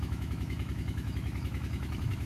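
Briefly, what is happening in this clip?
Tube-well water pump engine running steadily, a low, even pulsing hum with a fast regular beat.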